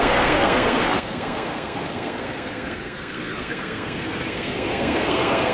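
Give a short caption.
Ocean surf washing up a beach.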